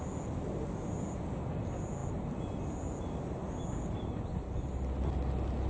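Outdoor background noise: a steady low rumble that grows louder about five seconds in, with a faint high-pitched chirp repeating about once a second.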